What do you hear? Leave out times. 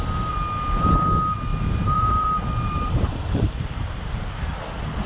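Heavy rotator tow truck's diesel engine running steadily under load as its boom swings a suspended 40 ft shipping container. A vehicle warning beeper sounds in a long run of repeated beeps.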